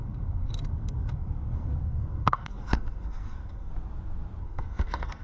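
A wrench clinking on the nuts of the exhaust manifold studs as they are tightened: scattered sharp metallic clicks, the loudest about two seconds in, over a steady low rumble.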